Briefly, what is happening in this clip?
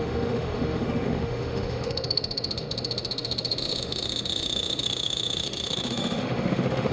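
Small belt-driven bench lathe running with a steady machine hum.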